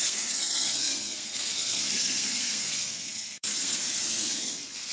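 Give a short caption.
Battery-powered remote-control toy car driving on a hardwood floor, its motor and gears whirring and swelling and easing with the throttle.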